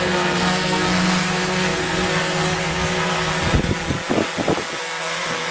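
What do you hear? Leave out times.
DJI Mavic 2 Zoom quadcopter hovering close by, its propellers giving a steady buzzing whine.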